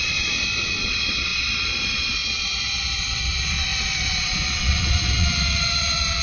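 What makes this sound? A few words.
motor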